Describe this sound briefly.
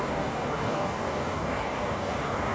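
Steady distant rumble from the town and railway yard, with small birds chirping briefly here and there.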